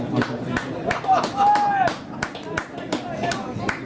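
Scattered hand-clapping from a small crowd of spectators, with voices talking and a short drawn-out call about halfway through.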